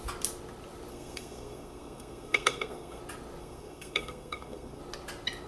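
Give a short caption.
Spatula scraping and tapping against a glass mixing bowl as thick batter is scraped out: scattered faint clicks and knocks.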